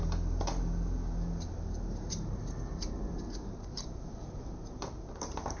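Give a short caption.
Small plastic parts of a car phone holder clicking and tapping irregularly as they are handled and fitted together.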